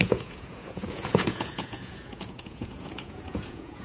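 Fingernails scratching and picking at the seal of a small cardboard box as it is handled, with a dozen or so light, irregular taps and clicks.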